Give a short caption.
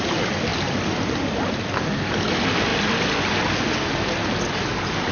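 Steady outdoor waterfront ambience: an even rushing noise, like wind or water.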